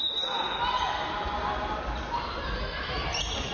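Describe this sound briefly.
Players and spectators calling out in an echoing sports hall during handball play, with a ball bouncing on the floor.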